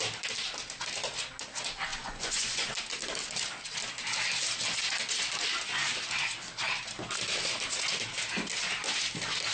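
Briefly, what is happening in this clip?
Two pugs and a fox terrier play-fighting, with dog vocal sounds and the scuffle of their bodies and paws going on unevenly throughout.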